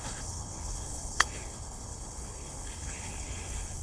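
A single sharp click about one and a half seconds in: a putter striking a golf ball for an uphill putt from off the green. Under it is a faint, steady, high insect chirr.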